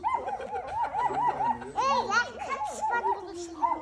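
Several puppies whining and yipping, a quick run of rising-and-falling high cries about four or five a second, with a few sharp upward yelps about two seconds in.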